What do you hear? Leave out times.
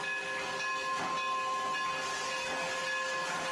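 Standing K-36 narrow-gauge steam locomotive No. 482 hissing steam.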